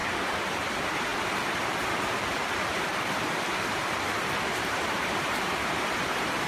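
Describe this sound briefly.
Fast-flowing river with white water, rushing steadily.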